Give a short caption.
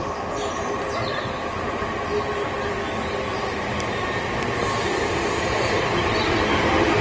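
Electric multiple-unit trains at close range.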